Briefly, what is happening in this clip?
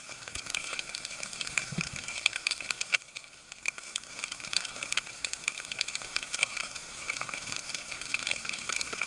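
Underwater sea ambience heard through a submerged camera: a dense, steady crackle of fine clicks.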